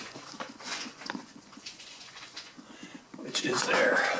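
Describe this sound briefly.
Irregular clicks and scuffs of footsteps and camera handling in a confined steel compartment.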